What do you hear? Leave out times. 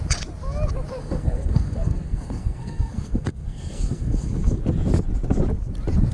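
Running footsteps on a dirt trail, picked up by a body-strapped action camera, with heavy wind and handling rumble and faint voices of other runners nearby.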